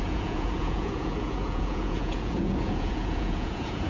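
Diesel engine of a loaded Hino truck running steadily at low revs as it creeps forward.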